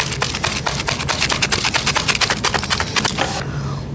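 Plastic rice roll shaker (sushi roll shaker) shaken rapidly by hand with rice, fillings and nori inside, knocking in a fast, even rhythm of several clicks a second. The knocking stops near the end.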